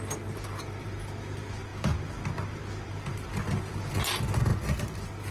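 Engraved metal keychain tags clicking against each other and clacking on a laminate floor as they are picked up and handled: single sharp clicks at the start, about one and a half seconds in and about four seconds in, the last followed by a quick run of softer knocks.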